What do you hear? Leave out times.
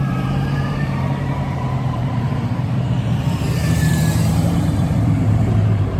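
Road traffic on a multi-lane road.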